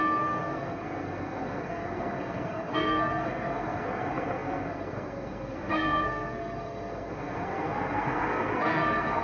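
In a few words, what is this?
bell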